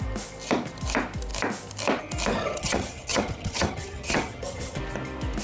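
A kitchen knife slicing a red onion on a wooden cutting board, the blade knocking sharply on the board about twice a second.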